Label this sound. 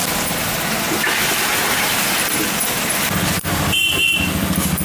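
motorcycle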